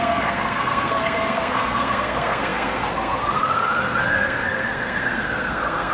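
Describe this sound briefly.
Ambulance sirens in traffic.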